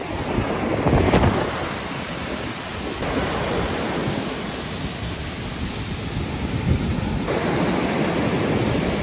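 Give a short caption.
Ocean surf breaking and washing up the beach in repeated swells, with wind buffeting the microphone.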